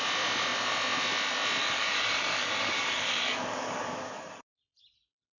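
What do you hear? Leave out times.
Bench polisher's buffing wheel running steadily with a steel sword blade pressed against it, a loud whirring hiss of the blade being buffed to a mirror finish.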